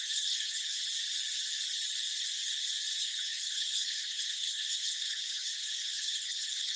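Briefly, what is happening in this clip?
Steady high-pitched hiss that does not change.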